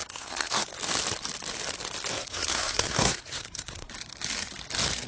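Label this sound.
packaging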